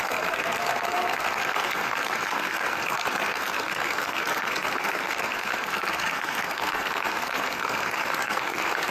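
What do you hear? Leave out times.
Theatre audience applauding steadily, many hands clapping at once.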